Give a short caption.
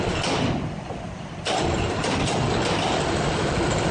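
Sawmill machinery running: a few knocks.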